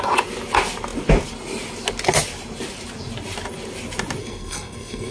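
Test lead plugs being pushed into the input terminals of a Hioki IR4056 insulation tester: a few sharp plastic clicks and knocks in the first couple of seconds, the loudest a little over two seconds in.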